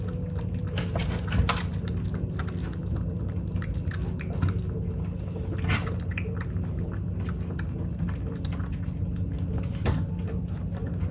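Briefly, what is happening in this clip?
A young kitten sucking milk from a small nursing bottle, with many faint soft clicks as it suckles.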